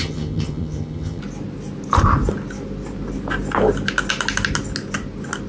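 Keys of a small mechanical macropad with linear red switches being pressed: a quick run of about eight faint clacks about four seconds in. A single soft knock comes a couple of seconds in.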